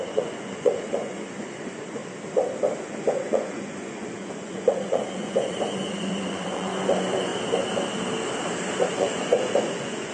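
Electric multiple-unit passenger train rolling slowly past, its wheels clicking over rail joints in groups of beats as each bogie crosses, every second or so, over a steady rolling rumble. A low hum fades about three-quarters of the way through, and a faint high whine runs underneath.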